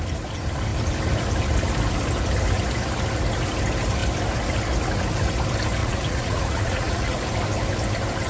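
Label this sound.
aquarium water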